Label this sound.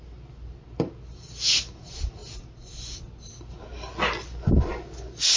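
canned air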